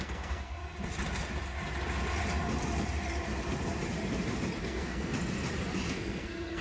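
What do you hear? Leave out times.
Freight train passing close by.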